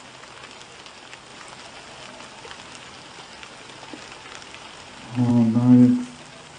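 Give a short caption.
Steady, faint rain falling, as a constant hiss.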